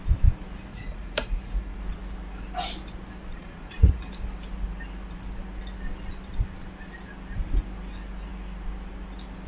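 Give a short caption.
Computer mouse clicking at irregular intervals, a few clicks with a dull low thump, over a steady low hum.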